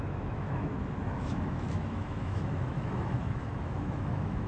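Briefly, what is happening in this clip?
Steady low drone of an idling engine.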